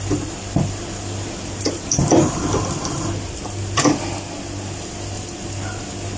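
A faint steady low hum with a few soft knocks and clicks: one about half a second in, a louder cluster near the middle, and one more a little after.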